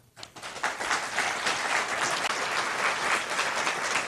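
Audience applauding, starting about half a second in with a brief hush before it.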